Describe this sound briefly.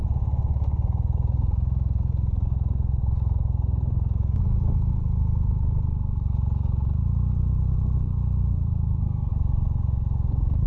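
Honda motorcycle engine running steadily as the bike is ridden, with small changes in the engine note along the way.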